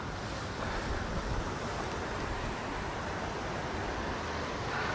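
Sea surf washing against a rocky shore, with wind on the microphone: a steady rushing noise.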